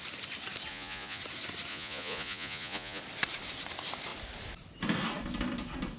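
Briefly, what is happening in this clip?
Ragi flour being sifted by hand through steel sieves over an aluminium plate: a steady hissing rustle of flour with many small ticks from the shaken sieve rims.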